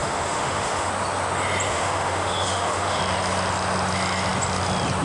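Steady outdoor background noise with a low, even hum, and a few faint, short high chirps from small birds. There is no woodpecker drumming or pecking.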